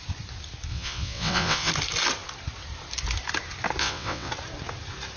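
Coconut husk being torn apart by hand: a run of crackling rips, the loudest about two seconds in.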